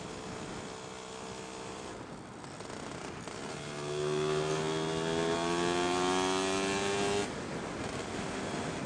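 Lambretta scooter's two-stroke single-cylinder engine running on the move, with wind noise rushing over the microphone. About three and a half seconds in, the engine note gets louder and climbs steadily in pitch as the scooter pulls. Shortly after halfway it drops back suddenly to a quieter, steady run.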